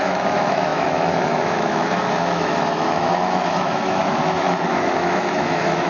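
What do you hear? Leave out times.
Many large radio-control aerobatic planes hovering together, their engines and propellers running at once in a dense, steady drone of overlapping engine notes that waver in pitch as each pilot works the throttle.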